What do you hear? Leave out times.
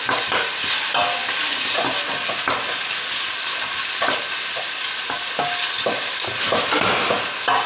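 Onions sizzling as they fry in oil in a stainless-steel pot, stirred with a wooden spoon that clicks and scrapes against the pot.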